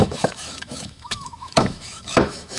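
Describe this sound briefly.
Cleavers chopping raw chicken on wooden chopping boards: irregular sharp knocks of blades striking the boards, several choppers at once.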